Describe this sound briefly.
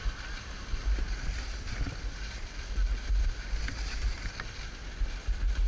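Wind buffeting a helmet-mounted action camera while a snowboard slides over packed snow.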